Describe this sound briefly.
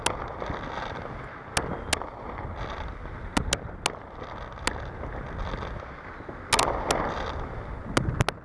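Fireworks going off.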